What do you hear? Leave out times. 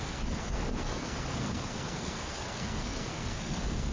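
Thunderstorm: steady rain with rolling thunder.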